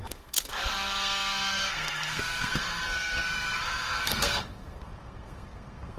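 Camera shutter clicks at the start and again near the end. Between them a steady pitched tone runs for about four seconds and steps down in pitch about two seconds in.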